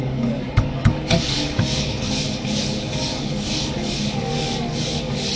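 Hands pressing and stretching dough on a stone counter: a few sharp knocks about a second in, then repeated swishing rubbing strokes at an even pace, over a steady low hum.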